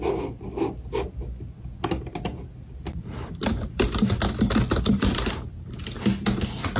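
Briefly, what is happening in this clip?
Typing on a computer keyboard.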